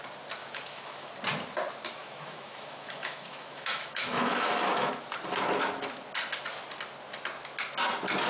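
Corded desk telephone being handled by a small child: scattered light plastic clicks and knocks from the handset and keypad, and two louder, longer bursts of handling noise, one about midway and one near the end.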